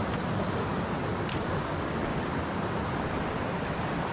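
Small mountain stream running steadily over a rocky riffle, a constant rush of water.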